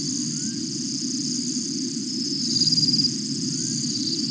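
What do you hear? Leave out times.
Night chorus of insects.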